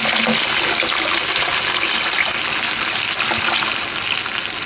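A steady stream of water poured into a kazan of fried soup ingredients, splashing into the liquid as the pot fills. It runs on evenly, easing a little toward the end.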